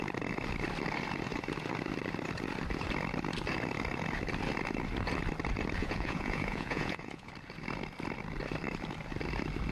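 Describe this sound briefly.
Ice skates scraping and gliding over clear natural lake ice.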